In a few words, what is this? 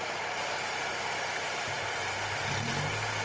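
car engine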